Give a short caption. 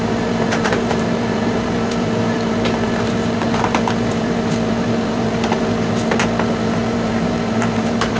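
A steady electrical hum in the room, with scattered light clicks and taps from a screwdriver and screws on a TV's plastic back cover as it is being unscrewed.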